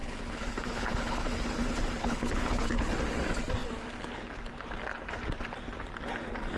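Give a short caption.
Wind rushing over the microphone and a mountain bike running down a dirt trail, with tyre noise and frequent small rattles and knocks from the bike.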